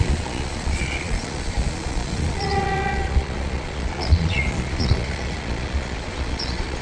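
Railway track-maintenance vehicle creeping along the track with a low engine rumble, giving one short horn blast about two and a half seconds in.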